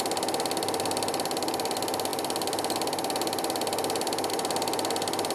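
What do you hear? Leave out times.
Cine film projector running steadily: a continuous mechanical clatter with a constant whine.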